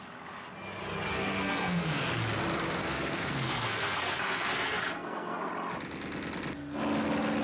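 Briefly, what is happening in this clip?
Engines of WWII piston-engined fighter planes running hard, their note falling in pitch several times as aircraft dive or pass, cut together with long bursts of rapid machine-gun fire.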